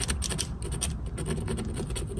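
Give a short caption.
Tip of a Dupli-Color touch-up paint pen scratching and dabbing along the gouged edge of an aluminium alloy wheel, a long run of short, irregular scratchy strokes.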